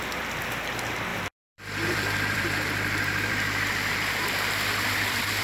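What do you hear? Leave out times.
Heavy rain and rushing floodwater on a street, with vehicles splashing through standing water.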